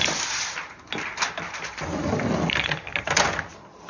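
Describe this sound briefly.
Billiard balls rolling down a chute and clacking into one another.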